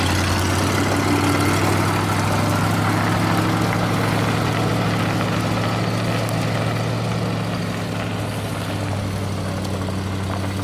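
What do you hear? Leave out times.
A 1980 Chevrolet grain truck's gasoline V8 engine running, its note shifting a couple of times as the truck pulls away.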